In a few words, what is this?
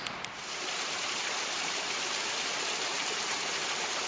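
stream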